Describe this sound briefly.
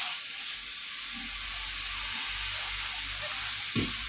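Pineapple cubes caramelizing in sugar in a hot frying pan, sizzling steadily while the pieces are turned, with a couple of light knocks of the utensil against the pan.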